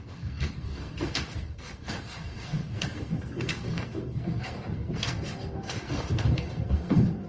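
Irregular light knocks, clicks and rustles of a person moving about and handling things in a small room.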